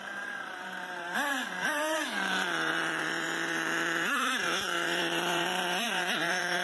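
HPI Savage 25 nitro RC monster truck's small glow-fuel engine dropping from a run to idle, then idling with four short throttle blips, each a quick rise and fall in pitch.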